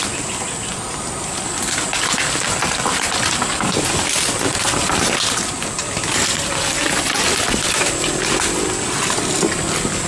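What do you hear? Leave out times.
Footsteps through forest undergrowth.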